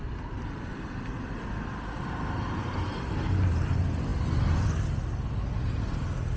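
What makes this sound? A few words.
motorbike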